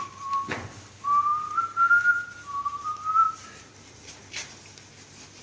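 A person whistling a few short phrases of a tune, with a light knock about half a second in.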